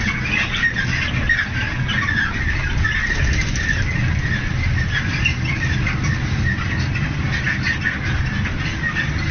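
Cabin sound of a moving air-conditioned city bus: a steady low engine and road rumble, with irregular high squeaks on top.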